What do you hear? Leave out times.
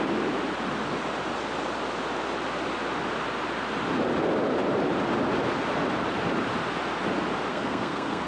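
Wind rushing steadily.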